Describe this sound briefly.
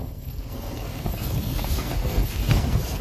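Rustling and scattered light knocks of handling inside a minivan, with a steady hiss under them, while gear and a fabric window cover are put in place.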